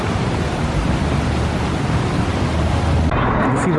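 Steady outdoor street noise, a dense traffic-like hiss and rumble, that changes character about three seconds in. A man's voice starts near the end.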